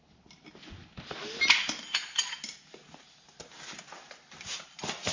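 Scattered light metallic clinks and clatter of hand tools and metal parts being handled, with a louder cluster of clanks near the end.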